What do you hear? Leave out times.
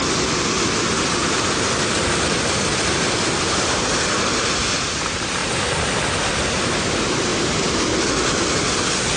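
Ocean surf: waves breaking and washing ashore in a continuous rush, swelling louder several times as larger waves come in.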